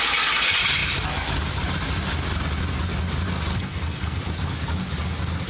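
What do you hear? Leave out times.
Street racer's engine running loud through a newly finished full exhaust, with a steady deep drone.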